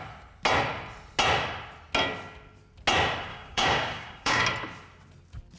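Hammer striking a car's steering knuckle seven times, about one blow every three-quarters of a second, each hit ringing briefly. The blows are shocking the outer tie rod end's tapered stud loose from the knuckle.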